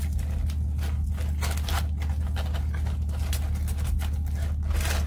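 A steady low hum under faint, scattered rustles and clicks of a small package being opened by hand.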